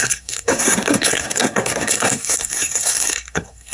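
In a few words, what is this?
foil wrapper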